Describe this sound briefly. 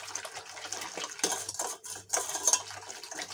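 A whisk stirring a thick paste of cocoa, sugar and starch with a little milk in a stainless steel pot, wet scraping and clicking against the pot.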